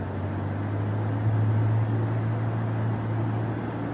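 Cessna 172's piston engine and propeller droning steadily inside the cabin on final approach. The low hum swells slightly about one and a half seconds in.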